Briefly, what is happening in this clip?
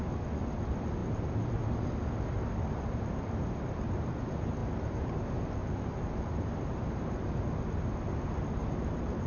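Insects trilling: one steady, high-pitched chirring.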